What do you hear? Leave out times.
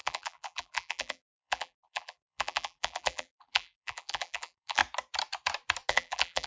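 Fast continuous typing on a K-Type mechanical keyboard with clicky Kailh Box Navy switches and SA Pulse keycaps.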